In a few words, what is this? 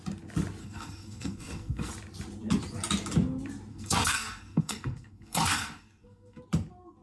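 nail gun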